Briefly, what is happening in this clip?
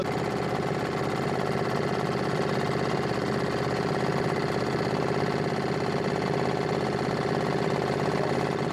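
An engine running at a steady speed, a constant hum over a haze of noise.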